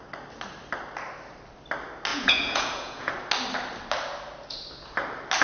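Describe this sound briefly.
Table tennis ball clicking off paddles and the table, each hit a short, sharp ping.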